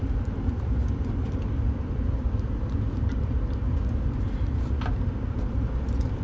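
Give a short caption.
Steady low mechanical hum.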